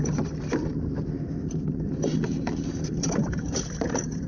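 Scattered light clicks and knocks of gear being handled on a fishing kayak, over a steady low hum.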